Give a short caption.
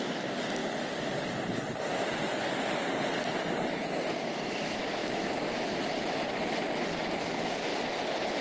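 Steady rushing noise over a burning charcoal and wood fire in an iron fire bowl.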